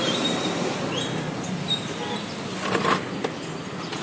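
Outdoor street ambience: a steady hum of light traffic, with a few short high chirps in the first two seconds and a cluster of short knocks about three seconds in.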